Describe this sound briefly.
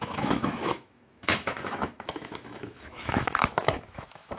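Cardboard box and packaging being handled and pulled open: irregular rustling, scraping and knocks.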